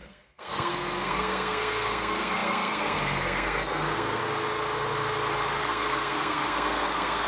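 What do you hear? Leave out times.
Bosch GSB 180 LI 18 V cordless drill boring an 8 mm hole through a 16-gauge iron pipe: a steady high motor whine over grinding metal noise.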